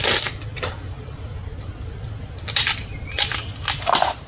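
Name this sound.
rustling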